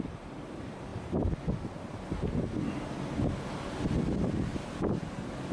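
Wind blowing across the microphone: a low, uneven rumble that rises and falls in gusts, with a couple of stronger buffets.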